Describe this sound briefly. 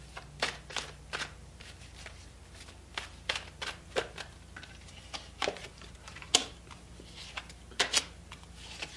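A deck of oracle cards being shuffled by hand: irregular soft snaps and slaps of card stock.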